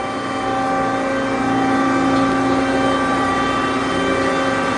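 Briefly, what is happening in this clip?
Amada RG50 hydraulic press brake powered up and idling: a steady hum made of several steady tones, with no stroke or other change.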